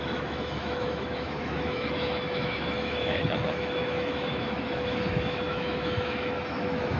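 Shipyard machinery running with a steady drone and a constant hum, with a few dull knocks in the second half.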